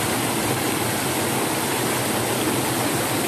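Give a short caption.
Mountain stream rushing steadily over small rock cascades.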